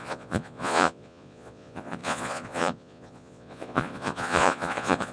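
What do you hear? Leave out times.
Foil-wrapped trading-card packs crinkling as hands sort and stack them, with an opened cardboard box being handled; the rustling comes in irregular bursts with short pauses.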